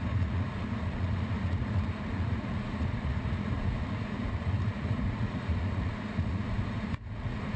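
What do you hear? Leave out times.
Twin 565-horsepower engines of a Sunsation powerboat running steadily at speed, mixed with wind and water rush over the deck.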